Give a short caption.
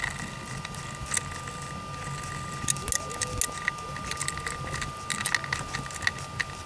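Scattered small clicks and taps of an Allen key and screws against the metal and plastic parts as the side pieces of a control lever housing are fitted and screwed onto its body.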